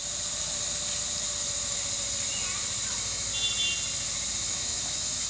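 Steady outdoor background: a high drone of insects over a low rumble, with a brief high chirp about three and a half seconds in.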